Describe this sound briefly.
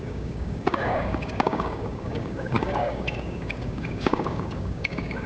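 Tennis rally.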